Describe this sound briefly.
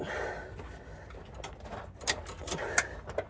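Hand tools clinking and knocking against metal under a truck while bolts on a 4L60E automatic transmission are worked loose: scattered sharp metallic clicks.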